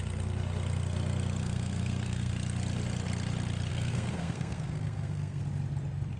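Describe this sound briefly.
A Cessna 210's six-cylinder Continental IO-550 engine and propeller run steadily at taxi power as the plane taxis away.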